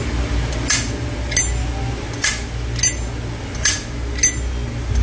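Brass Zippo Armor lighter's lid flicked open and snapped shut over and over: eight sharp metallic clicks, roughly one every three-quarters of a second. The thick Armor case gives a clear click that rings less than a standard Zippo's.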